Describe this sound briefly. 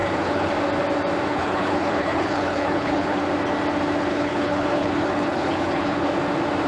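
Heavy construction machinery running continuously.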